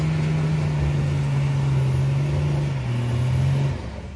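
Hino truck's diesel engine running hard at a steady pitch as the loaded truck pulls up a steep dirt climb. The engine sound falls away sharply about four seconds in.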